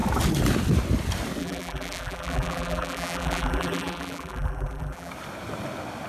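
Small waves washing onto a sandy beach, with wind buffeting the microphone. In the first second or so there are a few sharp splashes as a dog runs into the shallows.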